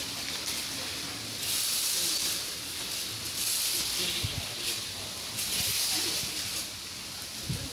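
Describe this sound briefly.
Bare feet walking on dry fallen leaves and dirt, a short rustle at each step at uneven intervals.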